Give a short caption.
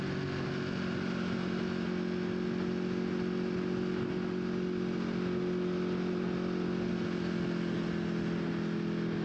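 Ducati Panigale V2's L-twin engine through an Akrapovic exhaust.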